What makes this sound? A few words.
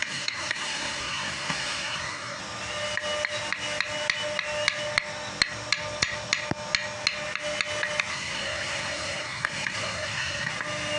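mallet and chisel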